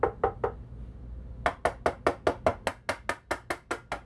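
Quick, even tapping by hand on the plastic tone arm back cover of a Sony PS-X555ES turntable, about five taps a second, with the counterweight cover door removed: a tap test of how the cover rattles or rings. The tapping stops a little after half a second in and starts again on the second turntable about a second later.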